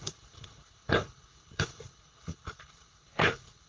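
Oracle cards being handled on a wooden table: five sharp, irregularly spaced knocks, the loudest at the start and about three and a half seconds in.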